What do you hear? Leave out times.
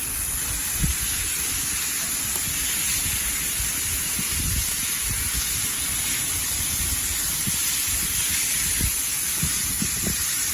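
Bacon sizzling on a Blackstone flat-top griddle heated to about 400 degrees.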